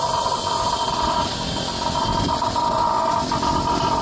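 Steady mechanical hum of shipboard machinery, holding several fixed tones, with a few faint knocks of steel tools.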